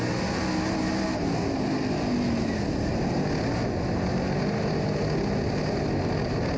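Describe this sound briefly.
Dirt late model race car's V8 engine at racing speed, heard from inside the cockpit. The note climbs down the straights and drops off into the turns, several times over.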